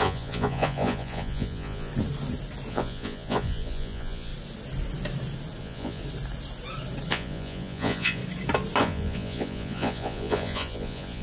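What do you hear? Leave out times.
Scattered clicks and light knocks from hands handling a UV sterilizer lamp tube, its plug-on end connector, its ballast circuit board and a small sheet-metal housing on a workbench.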